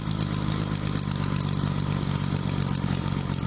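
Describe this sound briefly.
Home-built scale model multi-cylinder overhead-valve petrol engine running steadily, with a rapid, even firing beat.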